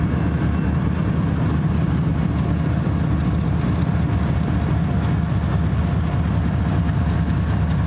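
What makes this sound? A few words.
freight train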